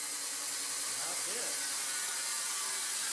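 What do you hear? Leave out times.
Bandsaw running steadily, its blade cutting a circle out of a thick Baltic birch plywood board. A constant motor hum sits under the noise of the blade in the wood.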